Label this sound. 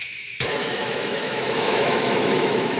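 torch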